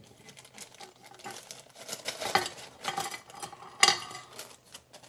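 A small plastic zip-lock bag crinkling as it is handled and opened, with many small clicks and rustles. About four seconds in, small model-ship kit parts tip out and click onto a hard board, the loudest sound.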